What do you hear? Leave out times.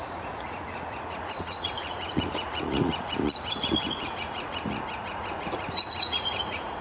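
Bald eagle calling: a rapid chittering series of high, thin piping notes.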